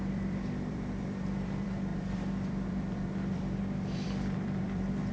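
Steady low room hum with no speech, a faint brief hiss about four seconds in.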